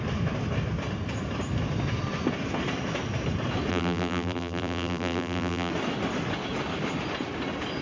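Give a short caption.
Netherlands Railways Koploper (ICM) electric multiple unit passing.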